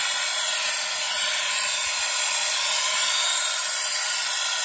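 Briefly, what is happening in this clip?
Compressed air rushing through a venturi vacuum coolant-refill tool on the expansion tank.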